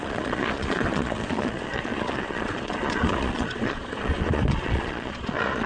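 Mountain bike rolling along a dirt trail: a steady crunching crackle of tyres on loose gravel and dirt, with many small irregular clicks and rattles.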